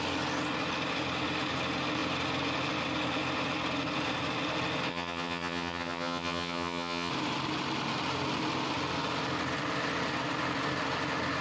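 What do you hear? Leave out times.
Motor-driven LEGO model of a Toyota 4A-GE engine running: a steady mechanical whirring and clatter of plastic gears, timing belt and moving parts, starting abruptly as it is switched on at the battery box.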